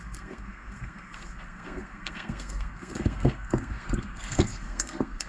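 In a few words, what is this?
fishing lure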